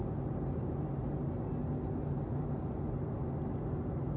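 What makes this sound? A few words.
airplane cabin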